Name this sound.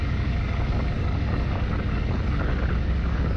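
motorcycle engine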